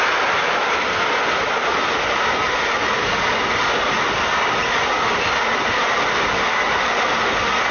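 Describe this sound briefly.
Intermodal container freight train passing close by, its wagon wheels clattering steadily and loudly along the rails.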